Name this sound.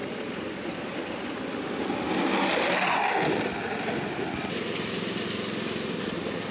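skateboard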